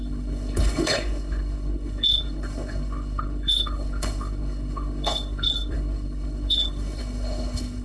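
Electric hob's touch-control panel beeping as it is switched on and its setting chosen: six short, high beeps spread over several seconds. A sharp knock comes about a second in, with a few fainter taps.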